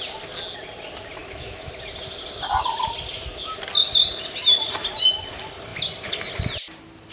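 Wild birdsong: many short whistled and chirping notes from songbirds, busiest in the second half, over a steady low background hum. It stops abruptly about six and a half seconds in.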